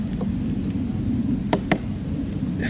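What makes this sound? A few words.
release trigger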